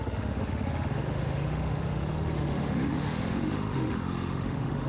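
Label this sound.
dirt bike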